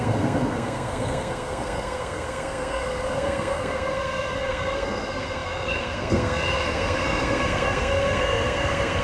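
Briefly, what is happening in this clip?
E217 series electric train running at speed, heard from inside the driver's cab. A continuous rumble of wheels on rail carries a steady whine of several held tones, broken by a few brief knocks.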